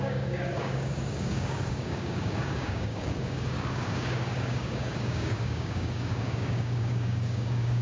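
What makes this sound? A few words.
machine hum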